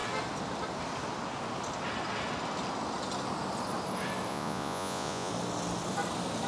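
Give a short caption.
Busy road traffic: cars and minibuses passing on a multi-lane expressway, with engine and tyre noise throughout.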